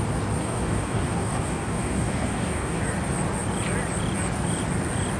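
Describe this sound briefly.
Outdoor ambience.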